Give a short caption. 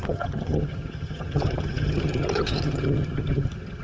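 Underwater sound picked up by a diver's action camera: a steady muffled water rush with scattered small clicks and gurgles.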